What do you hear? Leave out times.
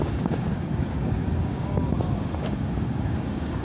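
Wind rumbling on the microphone, a steady low buffeting.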